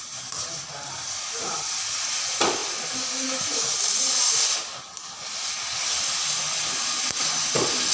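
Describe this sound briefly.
Gas cutting torch hissing steadily as it cuts out a steel excavator bucket bushing.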